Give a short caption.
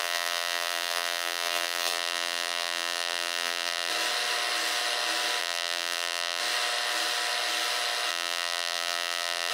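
Milling machine spindle running with an end mill nibbling the teeth of a metal workpiece: a steady machine hum with a whine.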